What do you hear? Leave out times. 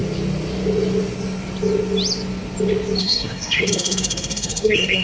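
Small birds chirping in short scattered calls.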